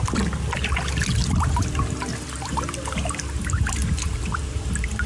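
Thin liquid mud sloshing and trickling, with many small wet clicks and drips.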